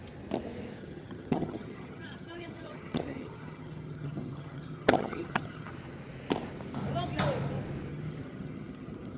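Padel rally: a ball struck back and forth by rackets, with about seven sharp pops at irregular gaps of a second or so, the loudest a little before the middle.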